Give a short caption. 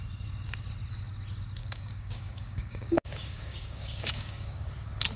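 Irregular sharp knocks and clicks, about eight, over a steady low hum.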